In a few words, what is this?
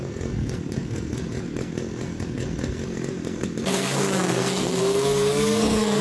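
brushcutter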